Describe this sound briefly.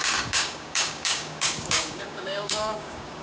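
Farrier's hand tools on the nails of a newly shod horse hoof: a run of sharp metallic taps and snaps as the protruding nail ends are cut off and clenched over.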